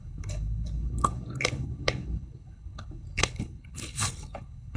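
Plastic slime-kit cups and packets being handled: scattered short crinkles and clicks, a few seconds apart, with a soft low rumble in the first couple of seconds.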